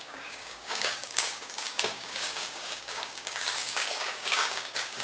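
Plastic wafer wrapper crinkling and rustling in short, irregular bursts as it is handled.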